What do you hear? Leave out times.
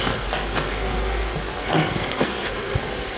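Cardboard shoebox and snack tube worn by a cat rustling, scraping and knocking lightly as the cat walks and turns.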